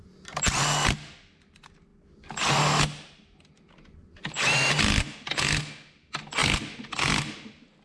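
Cordless drill spinning a socket extension in several short bursts, running down the mounting bolts of an engine's oil pump.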